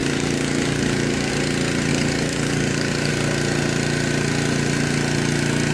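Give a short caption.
Boat engine running steadily.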